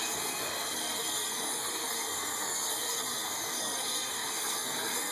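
Steady, loud roar of a jet engine, the jet-powered school bus blasting fire from its exhaust.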